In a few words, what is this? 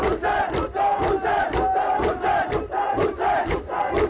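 chest-beating crowd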